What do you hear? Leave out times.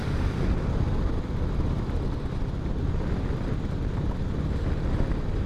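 Harley-Davidson V-twin motorcycle running at a steady cruising speed: a constant low engine drone under heavy wind rush on the microphone.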